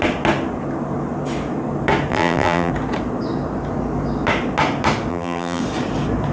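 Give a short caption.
Fingers tapping on a long cardboard product box.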